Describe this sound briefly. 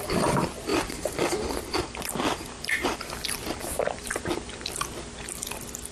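Close-miked crunching and chewing of ridged potato chips dipped in sour cream chip dip, many sharp crunches one after another.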